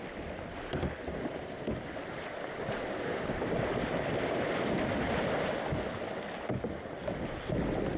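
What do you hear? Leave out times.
Sea water sloshing and surging around a plastic sit-on-top kayak as it is paddled between rocks, with paddle splashes and wind rumbling on the microphone.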